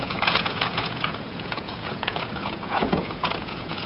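Raccoons moving about on a wooden deck and on a seated man: irregular light pattering, scratching and rustling, with a few louder knocks near the start, about half a second in and about three seconds in.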